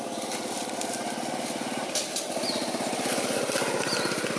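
A small engine running steadily nearby, slowly getting louder, with a few short high chirps over it.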